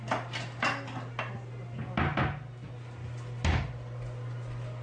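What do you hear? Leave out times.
Plates and bowls being handled and set down on a kitchen counter, with scattered clinks and knocks and some cutlery clatter, over a steady low hum.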